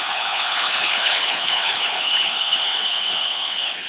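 Arena crowd noise from a large boxing audience: a steady hum of many voices at once.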